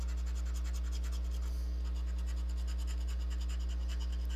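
A coin scratching the coating off a scratch-off lottery ticket in rapid, short back-and-forth strokes, over a steady low electrical hum.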